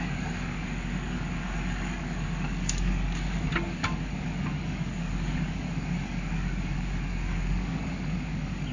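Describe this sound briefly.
JCB backhoe loader's diesel engine running steadily while the backhoe arm digs, with a few short sharp knocks.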